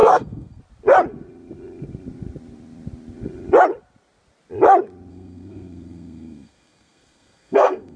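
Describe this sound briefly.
Lapponian herder barking at a white-draped 'ghost' figure: about eighteen sharp single barks, some in quick pairs and triples.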